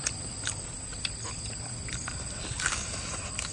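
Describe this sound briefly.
People chewing and smacking their lips while eating crispy fried chicken legs, with many scattered small clicks and crunches.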